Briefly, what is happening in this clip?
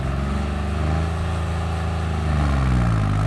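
Modified New Holland 3630 tractor's diesel engine revving up and holding high.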